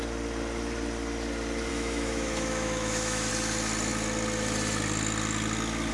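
John Deere 1025R compact tractor's three-cylinder diesel engine running steadily as the front-end loader bucket pushes into a pile of topsoil. A hiss of soil scraping and sliding joins from about halfway through.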